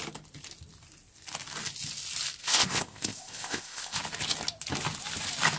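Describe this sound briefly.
Slime and floam bead clay being worked by hand, giving dense crackling, popping and squelching.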